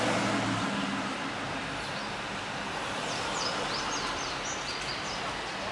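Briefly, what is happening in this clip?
Steady road and cabin noise from a car rolling slowly past parked vehicles.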